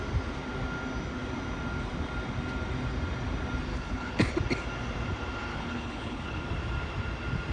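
Railway station ambience: a steady low rumble with a constant electric whine, and two sharp clicks a little past halfway.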